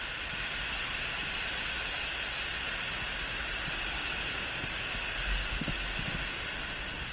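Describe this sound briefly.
Steady city traffic noise heard from a moving bicycle: engines and tyres with low wind rumble on the camera microphone.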